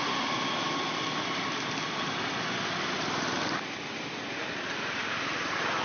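Steady background noise with a faint hum, no clear animal calls. It changes abruptly to a slightly quieter noise about four seconds in.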